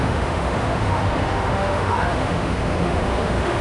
neoscenes: state fair washing cows
Pueblo, CO, USA, 29 August 2011